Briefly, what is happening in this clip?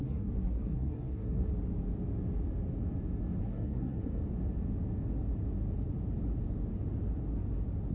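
Airliner cabin noise heard from a window seat beside the jet engine on the approach to landing: a steady, loud rumble of engine and rushing air.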